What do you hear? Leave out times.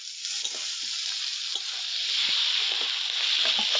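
Chopped onion, garlic and slit green chillies sizzling in hot mustard oil in a metal wok, stirred with a metal spatula that clicks and scrapes against the pan.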